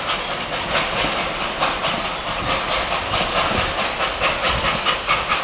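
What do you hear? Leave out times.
Narrow-gauge steam train pulling away.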